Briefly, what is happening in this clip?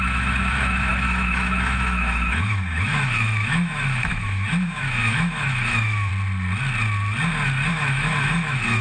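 1988 Honda CBR400RR's 400 cc inline-four engine heard on board. It idles, is revved in quick blips.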